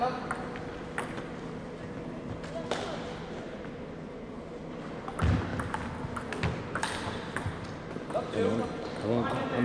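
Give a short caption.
A table tennis ball clicking off bats and the table during rallies.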